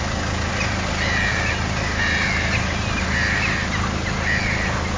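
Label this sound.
gulls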